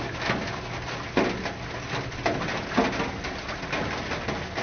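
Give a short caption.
Rain falling on a tin roof: a steady patter, with many sharp individual drops and now and then a louder single drip striking the metal.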